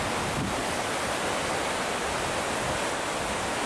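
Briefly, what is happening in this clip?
Fast mountain stream rushing over boulders: a loud, steady rush of white water that starts suddenly.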